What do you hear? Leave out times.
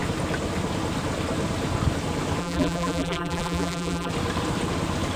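Steady rush of water in a canal lock.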